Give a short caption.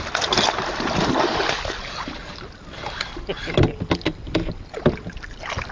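Water splashing as a northern pike is scooped into a large landing net beside a fishing boat, with sharp knocks against the boat.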